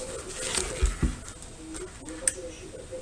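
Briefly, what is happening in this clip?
Handling noise from a small action camera: clicks and scrapes of fingers on its case and buttons, with a few dull knocks on a wooden tabletop as it is set down and picked up.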